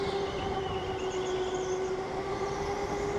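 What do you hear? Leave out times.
A go-kart running flat out on an indoor concrete track, heard from on board.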